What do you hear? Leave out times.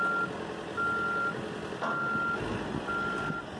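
Caterpillar backhoe loader's diesel engine running under load while the backhoe digs out a tree stump by the root, with a few sharp knocks.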